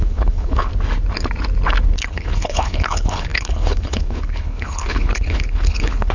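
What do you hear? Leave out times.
Close-miked eating sounds: chewing of soft strawberry crepe cake with whipped cream, and bites into a macaron whose thin shell crunches, with many small crisp clicks and crackles throughout. A steady low hum runs underneath.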